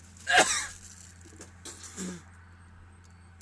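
A man's loud, short vocal outburst with a falling pitch about half a second in, then a brief falling groan near the middle: reactions to the burn of a Tabasco pepper he is eating.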